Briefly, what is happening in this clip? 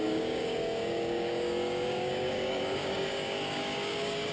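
Limited Late Model stock car's V8 engine heard from inside the cockpit at racing speed.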